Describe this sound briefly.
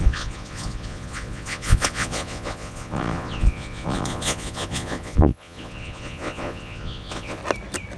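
Knife cutting and scraping raw trigger fish on a cutting board: a run of short scrapes and clicks.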